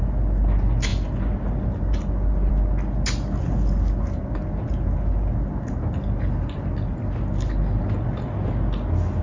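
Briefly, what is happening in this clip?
Close-miked mukbang eating: chewing and biting food.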